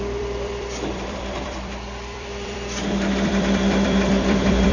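Military truck's diesel engine running steadily as the winch pulls the wire rope in a shackle pull test. It gets louder and heavier about three seconds in, as the load builds.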